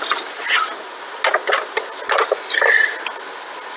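A few sharp clicks and short rustling noises at irregular moments, the two loudest clicks about a second and a half and two and a half seconds in.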